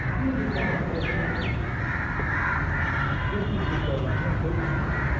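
Crows cawing among other birds calling, with three short, quick falling calls between about a half and one and a half seconds in, over a steady low background.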